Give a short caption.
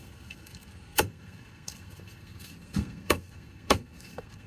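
A heavy fish-cutting knife chopping trevally pieces on a wooden chopping block: four sharp chops spaced irregularly, with a few lighter knocks between, over a steady low rumble.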